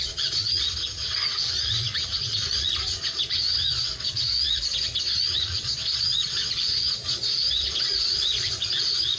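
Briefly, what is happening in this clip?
Small-bird lure call played through a speaker: a dense, unbroken high twittering that repeats rapidly and evenly, with no pause.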